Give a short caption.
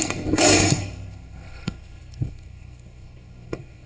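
Centre punch being struck on a metal plate to mark hole centres for drilling.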